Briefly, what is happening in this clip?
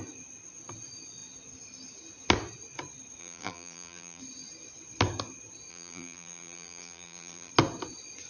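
Knife cutting set gelatin jelly in a plastic tub, the blade knocking against the tub's bottom in about nine sharp, irregular clicks. A steady high cricket trill runs underneath.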